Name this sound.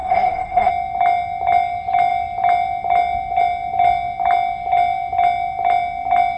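crossing bell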